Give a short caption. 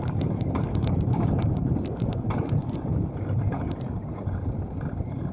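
Alpine coaster sled running down its steel tube track: a steady rumble from the wheels on the rails, with occasional clicks and knocks.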